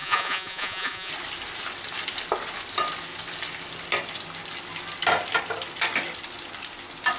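Cashews and raisins frying in oil and ghee in a nonstick kadai: a steady sizzle, with scattered sharp clicks of a wooden spatula scraping and tapping the pan as they are stirred.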